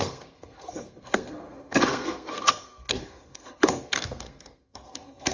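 A fingerboard being ridden on a wooden ramp set and tabletop: its small wheels rolling over the wood, with several sharp clacks as the deck and trucks knock against the wood.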